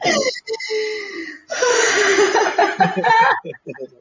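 A woman laughing heartily over a video call in a laughter yoga exercise. Short bursts of laughter at first break into one long, loud peal of laughter in the middle.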